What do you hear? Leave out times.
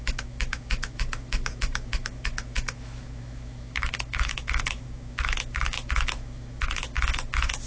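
Typing on a stock Akko MOD007B HE PC keyboard: polycarbonate case, Cream Yellow magnetic Hall-effect switches and dye-sub PBT OEM-profile keycaps.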